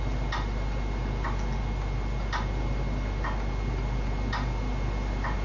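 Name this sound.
ticking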